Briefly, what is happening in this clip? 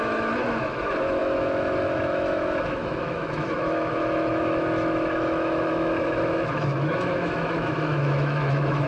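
Citroen C2 rally car's engine heard from inside the cabin, revving hard and climbing in pitch, with repeated sudden drops as the driver changes gear and lifts for corners. Loud road and tyre noise runs underneath.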